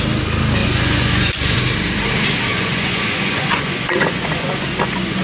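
Metal clinks and a sharp clank about four seconds in as the lid of a bitumen extraction centrifuge is unscrewed and lifted off its bowl, over a steady low engine hum.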